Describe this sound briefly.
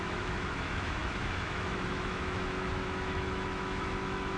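Rally car's engine running hard at speed on a long straight, heard from inside the cabin over steady road and wind noise. The engine note climbs slowly.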